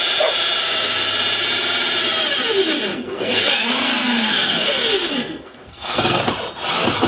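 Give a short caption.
Cordless drill running into a wooden batten frame in several runs, its motor whine rising and falling in pitch as the trigger is squeezed and the bit takes load.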